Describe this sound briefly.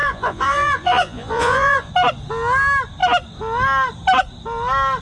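Canada geese honking.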